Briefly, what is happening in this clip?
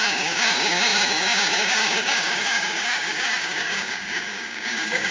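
Loud, steady machine noise, like a small engine or pump running, with a wavering rattle underneath.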